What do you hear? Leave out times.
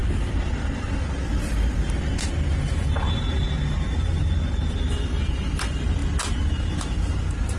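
Homemade toothpaste slime being pressed and stretched by fingers, giving scattered sharp sticky clicks and pops at irregular moments, over a steady low rumble.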